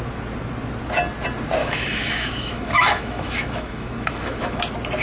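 Small metal instrument enclosure being turned and slid by hand on a wooden desktop: soft scrapes, rubs and light knocks, the loudest scrape about two and a half seconds in and another near the end.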